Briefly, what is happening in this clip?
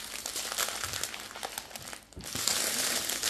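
Small plastic bags of diamond-painting drills crinkling as they are folded and squeezed together in the hands.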